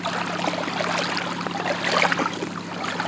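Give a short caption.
Shallow wavelets of a rising tide washing in and out over sand at the water's edge, swelling several times, over a faint steady hum.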